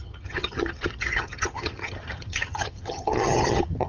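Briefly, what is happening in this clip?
Close-miked drinking of udon broth straight from a glass bowl.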